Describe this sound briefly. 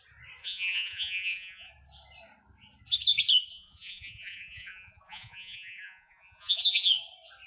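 Red-whiskered bulbul singing.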